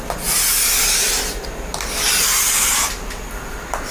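Chalk scraping across a chalkboard as long straight lines are drawn, a dry scratchy hiss in strokes of about a second each. Each stroke starts with a light tap of the chalk on the board, about three times.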